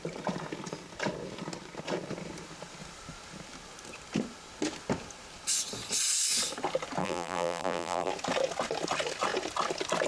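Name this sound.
cola pouring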